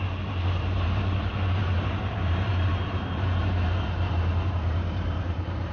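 Tank-car freight train rolling past, its two rear Norfolk Southern diesel locomotives going by with a steady low drone. The drone is loudest in the middle and eases as they pull away.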